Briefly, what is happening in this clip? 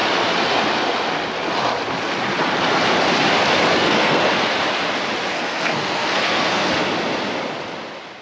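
Sea waves breaking and washing up a beach, the surf swelling and easing in slow surges.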